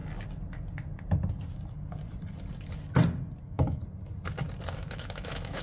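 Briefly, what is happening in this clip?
Close handling noises.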